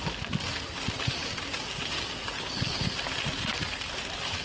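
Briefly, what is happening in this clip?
Bicycle being ridden uphill on rough ground, with the noise of the ride and scattered clicks and rattles from tyres and frame.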